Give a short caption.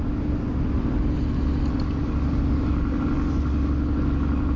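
Road traffic crossing a highway bridge: a steady low rumble.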